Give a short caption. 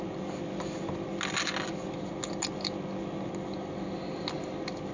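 Small plastic LEGO bricks clicking and clattering as they are handled in a loose pile, in scattered bursts of clicks, over a steady low hum.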